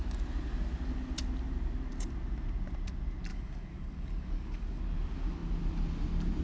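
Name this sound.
background rumble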